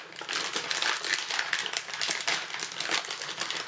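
Crinkly plastic snack bag rustling and crackling continuously as it is handled and pulled at to open it.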